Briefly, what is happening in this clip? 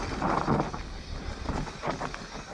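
Mountain bike riding fast down a dirt trail: tyres rolling over loose ground and the bike rattling over bumps, with wind noise on the microphone.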